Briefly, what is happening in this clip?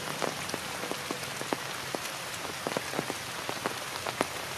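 Heavy rain falling steadily, with many close drops landing as sharp individual ticks.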